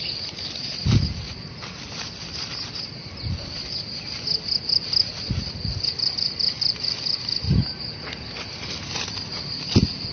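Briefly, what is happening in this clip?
Steady high-pitched insect chirring that pulses slightly, with a few short, dull low thumps scattered through it.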